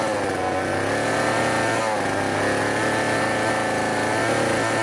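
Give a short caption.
Shingu SP4800 two-stroke chainsaw engine running steadily after a piston, piston ring and cylinder replacement. Its speed wavers up and down a little several times.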